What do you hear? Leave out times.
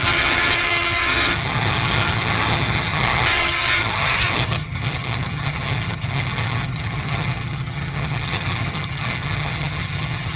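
Wind rushing past a helmet-mounted camera in skydiving freefall, a loud steady rumble.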